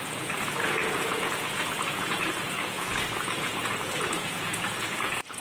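Hilsa in mustard gravy simmering in a pan, the thick sauce bubbling and spitting with a steady soft crackle as it reduces and releases its oil. The sound breaks off for a moment near the end.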